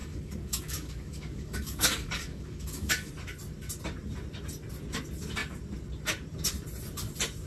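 Irregular light clicks and knocks of a plastic laundry basket and clothes being handled, over a steady low hum.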